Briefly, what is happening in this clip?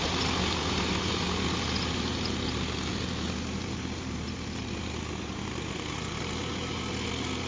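Small farm tractor's engine running steadily as it pulls a rotavator through a flooded rice field, churning the mud.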